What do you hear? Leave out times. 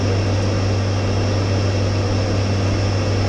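ATR 72-500 twin-turboprop airliner in flight, heard from the cockpit: its Pratt & Whitney PW127 engines and six-blade propellers give a loud, steady drone with a deep even hum over a rushing hiss.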